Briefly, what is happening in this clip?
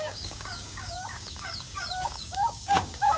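Poultry calling: young birds peeping in short, high, falling chirps over and over, with clucking.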